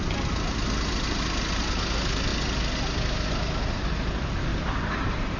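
Steady city street ambience: a low traffic rumble that swells slightly about halfway through.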